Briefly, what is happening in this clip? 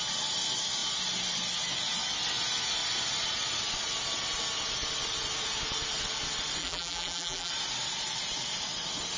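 A sawmill band saw rips lengthwise through an acacia log: a steady, loud high hiss of the blade cutting wood over the steady hum of the machine's motor.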